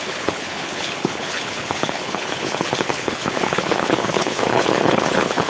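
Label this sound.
rain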